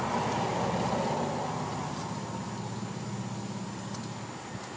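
A vehicle engine idling: a steady low hum that slowly gets quieter.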